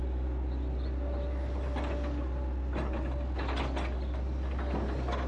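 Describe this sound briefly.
Hitachi Zaxis 110 excavator running, heard from the cab: a steady low diesel drone with a hydraulic whine that comes and goes.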